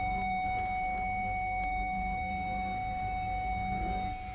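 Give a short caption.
Honda Civic rear parking-sensor buzzer sounding one continuous warning tone with the car in reverse, over the engine's low idle hum. The solid tone is the closest-obstacle alarm, here given with nothing behind the car: a faulty parking sensor giving a false warning.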